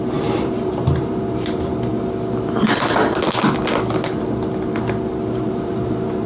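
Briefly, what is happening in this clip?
Kitchen scissors snipping imitation seafood (surimi) into bite-sized pieces.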